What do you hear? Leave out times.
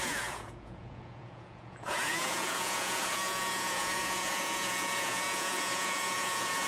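A handheld power carving tool spinning up and running at full speed on wood, rounding and blending the carving, with a steady high whine.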